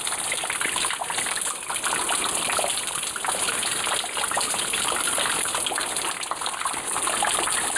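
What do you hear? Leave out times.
Running water splashing steadily over rock, a continuous gushing hiss with no pauses.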